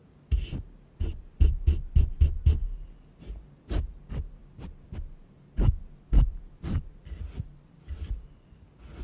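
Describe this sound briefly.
Fluffy makeup brush swept and dabbed against a RØDE mini USB microphone close up.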